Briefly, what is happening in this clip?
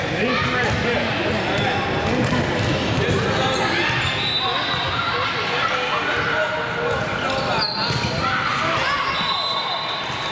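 Indistinct chatter and calls from many overlapping voices in a large, echoing gymnasium, with balls bouncing on the hardwood floor.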